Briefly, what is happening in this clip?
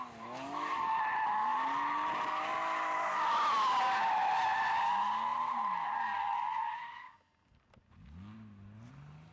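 Drift car's tyres screeching loudly in a long sideways slide, the pitch wavering as the car swings through the corner, with the engine revving up and down beneath.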